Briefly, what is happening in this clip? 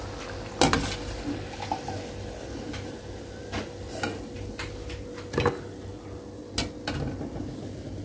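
Urad dal vadai frying in hot oil with a soft, steady sizzle over a faint hum, and a perforated steel skimmer clinking against the steel kadai now and then as the fried vadai are strained out.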